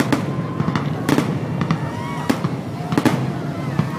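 Aerial fireworks in a grand finale, shells bursting in a rapid, irregular series of sharp bangs, about a dozen in four seconds, with thin rising and falling whistling tones between them.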